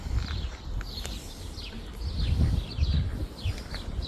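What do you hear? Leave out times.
Birds chirping all around.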